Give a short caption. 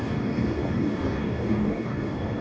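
LHB passenger coaches rolling slowly past with a steady rumble of wheels on rails.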